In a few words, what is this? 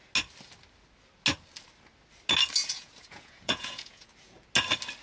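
masonry tool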